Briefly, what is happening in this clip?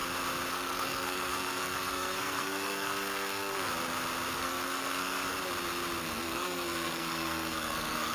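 Triumph Daytona 675's inline-three engine at full race pace, heard close up from the bike.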